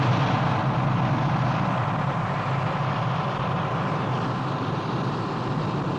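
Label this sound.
hum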